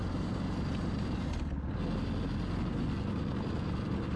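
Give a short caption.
Yerf-Dog 3203 go-kart's small gas engine running steadily as the kart drives through snow.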